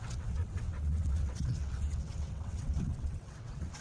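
A dog panting close by, over a steady low rumble.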